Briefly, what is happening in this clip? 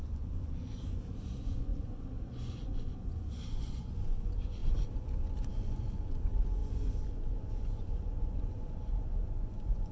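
Low rumble of a car driving, with engine and tyre noise heard from inside the cabin.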